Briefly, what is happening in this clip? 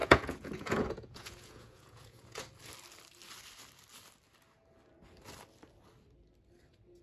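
Packaging rustling and crinkling as the white wrapping and clear plastic tray are handled and pulled off a small device.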